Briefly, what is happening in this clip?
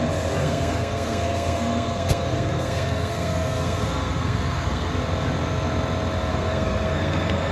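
Steady low hum of a running engine, even in level and pitch throughout.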